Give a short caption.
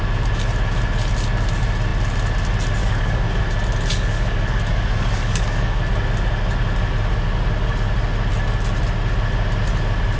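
Kenworth T800's Caterpillar C15 diesel idling steadily, heard from inside the cab, with a few light crackles of plastic packaging being handled.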